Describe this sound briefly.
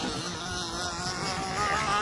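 Dirt bike engines revving and easing off, the pitch wavering up and down.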